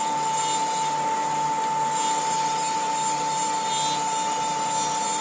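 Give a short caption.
Powermatic table saw running with a steady whine, its blade ripping thin strips of hardwood fed along the fence.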